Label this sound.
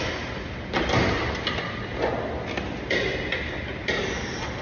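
exercise machine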